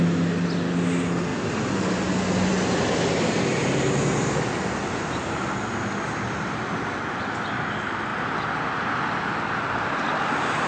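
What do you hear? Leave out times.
Street traffic.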